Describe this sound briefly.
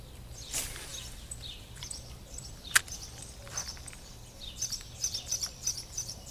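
Small birds chirping in short, high calls.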